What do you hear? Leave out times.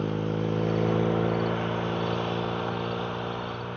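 BMW R1250R motorcycle's boxer-twin engine running as the bike rides away.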